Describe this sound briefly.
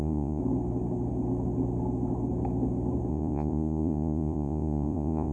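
A steady low hum throughout.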